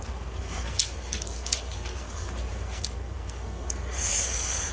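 Soft wet mouth clicks and lip smacks as a person licks her lips after eating, over a steady low hum, with a short hiss about four seconds in.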